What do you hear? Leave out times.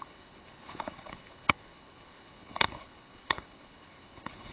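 Irregular clicks and knocks from handling a baitcasting rod and reel.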